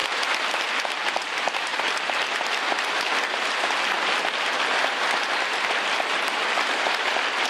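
A large audience applauding: many people clapping steadily and densely.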